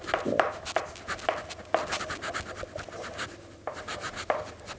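Chalk writing on a chalkboard: quick, irregular scratches and taps of the chalk stick as words are written out.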